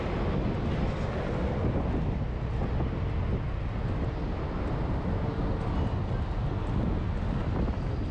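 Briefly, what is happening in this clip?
Wind rushing over the microphone of a camera on a moving bicycle, with road traffic underneath.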